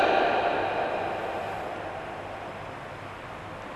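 The reverberation of a man's amplified voice dying away in a large, echoing hall, fading over about three seconds and leaving a faint steady low hum and hiss.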